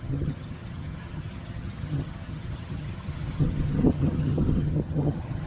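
Wind buffeting an outdoor camera microphone: an uneven low rumble that grows stronger about three and a half seconds in.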